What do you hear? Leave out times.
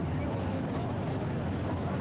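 A pack of dirt-track modified race cars running at speed, their V8 engines making a loud, steady drone.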